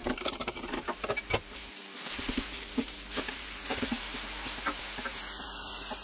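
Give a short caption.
Smash burger patties and chicken pieces sizzling on a hot steel flat-top griddle, a steady hiss.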